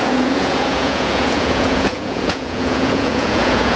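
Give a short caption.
Siemens Desiro VT642 diesel multiple unit approaching, its diesel engines growing louder.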